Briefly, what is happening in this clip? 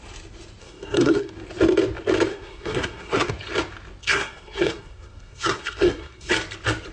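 Hard ice crunching as it is bitten and chewed, in quick runs of sharp cracks with short pauses between mouthfuls, along with a metal spoon clinking and scraping in a plastic tub.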